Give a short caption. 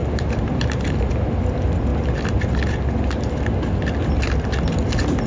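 Cats crunching dry kibble.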